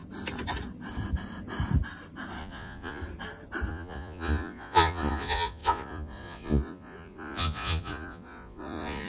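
Nested plastic and stainless steel bowls knocking and clinking as they are shifted about in a kitchen cabinet, in irregular bumps with a few sharper clinks in the second half.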